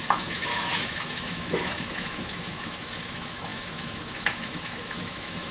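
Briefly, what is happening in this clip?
Salt pork sizzling as it fries in a pan over an open hearth fire, with scattered sharp clicks.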